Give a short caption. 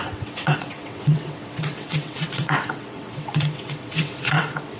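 Kitchen knife slicing an onion on a wooden cutting board.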